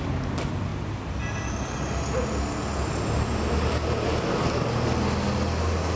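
Steady street traffic rumble, with two sharp knocks about half a second and half a second in, and a faint high whine rising slowly from about one and a half seconds in.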